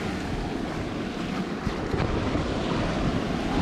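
Sea surf washing against a concrete breakwater, with wind buffeting the microphone. Two short clicks sound about halfway through.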